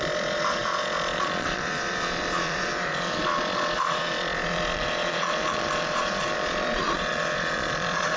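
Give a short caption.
Cordless Heiniger dog clipper running with a steady high-pitched hum while trimming the hair between a dog's paw pads, with scattered small ticks as the blade works over the pads.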